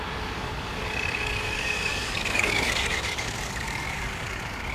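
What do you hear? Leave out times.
Brushed electric motor of a Helion Dominus 10SC 1/10-scale RC short-course truck whining as it drives, its pitch rising and falling with the throttle.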